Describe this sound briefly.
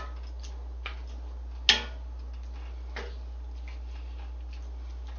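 Wooden spoon knocking and scraping against a skillet while a thick meat sauce is stirred.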